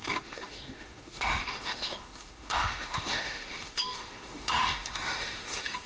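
An axe chopping into a pig's head on a wooden chopping block: three heavy blows, about a second and a half to two seconds apart, with lighter knocks between them.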